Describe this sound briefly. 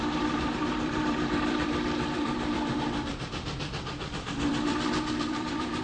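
N&W 611, a J-class 4-8-4 steam locomotive, working a train past with its chime steam whistle sounding long, long, short, long: the grade-crossing signal.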